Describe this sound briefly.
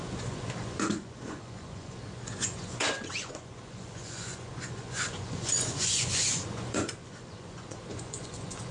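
Small metallic clicks and clinks as tiny screws are handled and set into a Kodak Retina IIIc folding camera's front standard.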